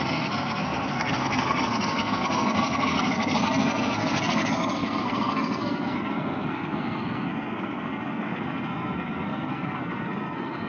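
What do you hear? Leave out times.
West Coast Railways Class 47 diesel locomotive 47804.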